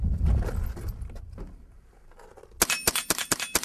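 A rapid string of about eight .22 rimfire gunshots within about a second, near the end, with a metallic ring from steel targets carrying through them. Before the shots, a low rumbling noise on the microphone.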